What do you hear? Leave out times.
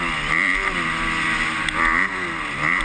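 250-class motocross bike engine, heard onboard, revving up and dropping off again and again as the rider works the throttle around the track. The pitch climbs and falls over and over.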